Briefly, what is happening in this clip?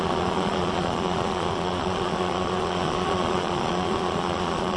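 Onboard sound of a Bixler 1.1 foam FPV plane in flight: its Turnigy 2826-6 brushless motor and 8x3.4 propeller give a steady whine over a constant rush of air noise.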